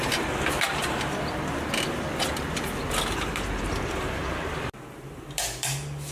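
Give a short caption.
Steady street noise with passing traffic, broken by several knocks and clatters as light wooden window frames are handled and leaned against a wall.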